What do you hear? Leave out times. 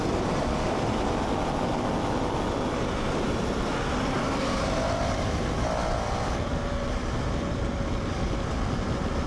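Motorcycles at highway speed: a KTM Duke 390's single-cylinder engine with wind rush, alongside a loud Suzuki Hayabusa inline-four.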